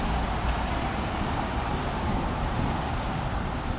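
Wind buffeting the microphone over a steady low rumble and hiss of street noise on a rainy day.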